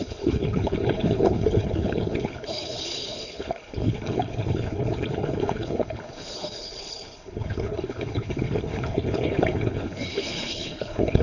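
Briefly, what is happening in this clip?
Scuba diver breathing through a regulator underwater: a short hiss on each inhale.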